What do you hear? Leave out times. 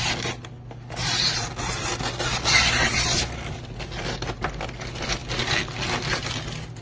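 Handling noise of a plastic power strip and its cable being turned over in the hands.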